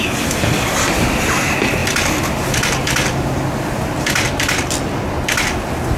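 Camera shutters clicking about six times at uneven intervals from about one and a half seconds in, some in quick pairs, over a low steady hum.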